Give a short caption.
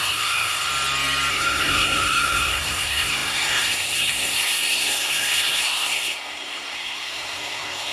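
Handheld angle grinder with a cutting disc running and cutting through ply sheet, a loud steady whine and rasp.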